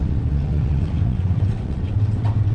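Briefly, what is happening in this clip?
Low, steady rumble of a motor vehicle engine running, swelling and easing a little, with a few light clicks and crinkles of a plastic bag being handled.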